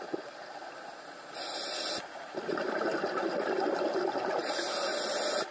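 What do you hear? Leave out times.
Scuba diver breathing through a regulator underwater.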